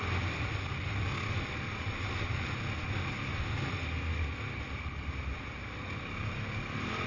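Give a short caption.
Yamaha WR450F dirt bike's 450 cc single-cylinder four-stroke engine running under way on a rough dirt track, with wind noise on the microphone.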